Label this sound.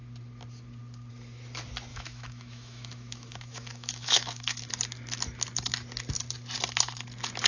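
foil wrapper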